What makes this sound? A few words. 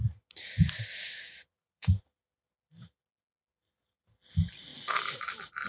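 breathing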